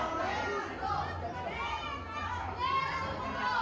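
Crowd of wrestling spectators shouting and yelling, many raised voices overlapping.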